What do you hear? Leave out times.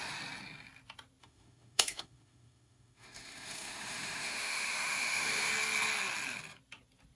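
Rivarossi 4-4-0 HO scale model steam locomotive running at full speed: the can motor and metal gearing make a steady whir with light clicking from the wheels on the track.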